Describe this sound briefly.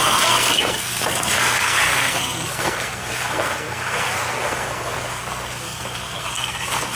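Radio-controlled monster truck driving across a dirt track, its motor whining and rising and falling with the throttle.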